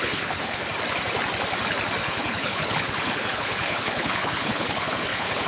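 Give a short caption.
Steady rush of flowing river water along the bank.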